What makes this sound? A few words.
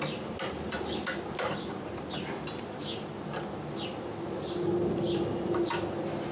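metal rod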